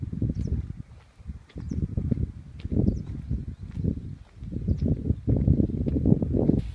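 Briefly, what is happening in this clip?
Footsteps of a person walking on wet pavement, heard as a run of dull, irregular low thumps on a handheld camera's microphone.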